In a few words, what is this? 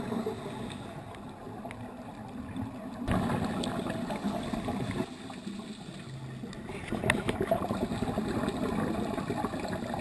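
underwater bubbles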